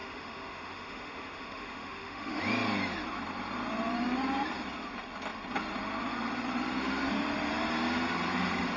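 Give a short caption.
Motorcycle engine idling.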